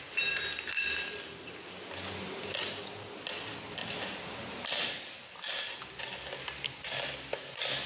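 Metal censer (thurible) swung on its chains during the incensing of the Gospel book, giving a series of sharp metallic clinks, mostly in pairs, about every one and a half to two seconds.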